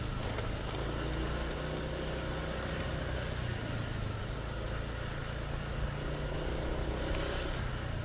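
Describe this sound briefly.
A vehicle travelling along a road.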